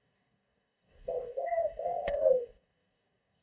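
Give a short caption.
Spotted dove cooing.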